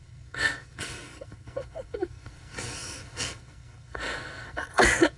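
A woman's breathy, stifled laughter close to a phone microphone: a series of short, airy exhalations, ending in one loud, sharp burst of laughter near the end.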